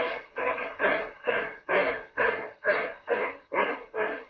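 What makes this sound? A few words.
model train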